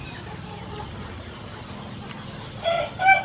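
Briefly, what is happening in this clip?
Domestic chickens.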